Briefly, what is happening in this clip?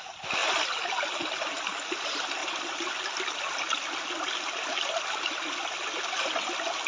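Shallow stream running over rocks.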